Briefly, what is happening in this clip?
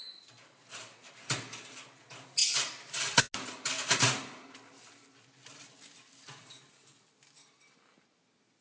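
A hybrid green-cheeked conure rattling the wire door of its metal cage with its beak and feet as it works the latch open: irregular metallic clicks, clinks and scrapes, with a few louder rattles.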